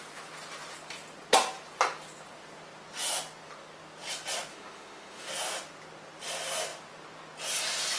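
Whipped cream squirted from a dispenser onto rolled ice cream in about five short, hissing spurts, preceded by two sharp clicks a little under one and a half seconds in.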